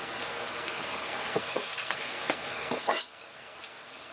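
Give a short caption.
Utensils and cookware clinking over a steady hiss.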